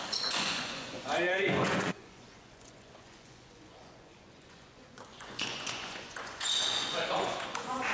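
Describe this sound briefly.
Table tennis rallies: the ball clicking back and forth between bats and table in quick exchanges, four rallies in all. Most end in a loud burst of shouting and cheering.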